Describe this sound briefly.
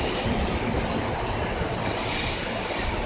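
JR Central electric commuter train running along a station platform: steady wheel-and-rail noise.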